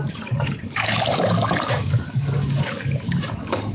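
Water sloshing and splashing, louder from about a second in.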